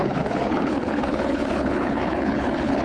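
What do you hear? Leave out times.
An engine running steadily.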